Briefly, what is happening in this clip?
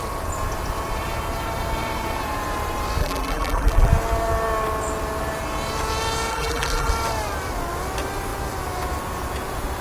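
Model plane's motor and propeller buzzing overhead, a thin whine that keeps drifting up and down in pitch as the throttle changes and the plane passes.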